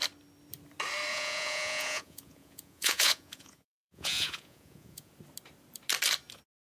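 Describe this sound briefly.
Camera shutters of different cameras clicking: single shutter releases.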